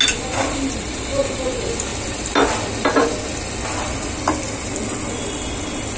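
Wooden spatula stirring thick chicken curry in a nonstick pot on the stove, with a handful of sharp knocks of the spatula against the pot, the loudest about two and a half seconds in, over a steady sizzle from the curry cooking.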